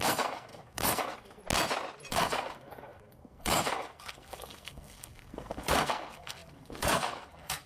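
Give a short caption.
Handgun shots fired in a practical-shooting stage.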